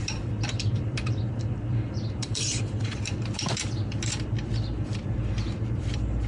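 Light metallic clicks and taps as a steel rocker arm is handled and rocked on its rocker shaft under a dial indicator, over a low steady hum.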